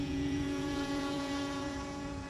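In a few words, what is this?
electric motor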